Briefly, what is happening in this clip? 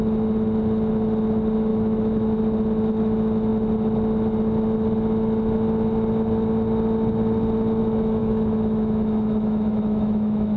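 Vehicle engine and road noise while cruising at about 74 mph on a motorway.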